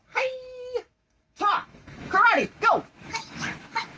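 Wordless high-pitched yells: one held cry, then two that rise and fall. Near the end, plastic ball-pit balls rattle as they are kicked.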